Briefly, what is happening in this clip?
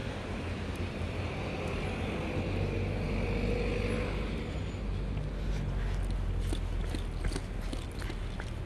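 Road traffic around a car park: a steady rumble of cars idling and passing, with a faint engine hum that comes and goes.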